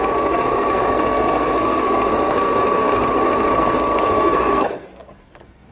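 Janome electric sewing machine running at a steady fast speed as it stitches fabric, with a steady whine from its motor. It stops suddenly about four and a half seconds in.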